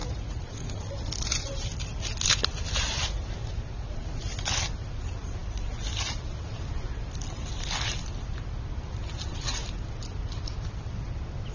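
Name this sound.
knife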